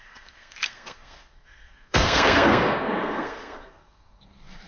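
A single gunshot about two seconds in, sudden and loud, with an echoing tail that fades over about a second and a half. A short sharp click comes about a second before it.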